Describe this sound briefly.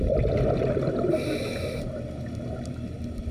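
Scuba diver breathing through a regulator underwater: each breath is a rumbling, gurgling rush of exhaled bubbles, the loudest sound.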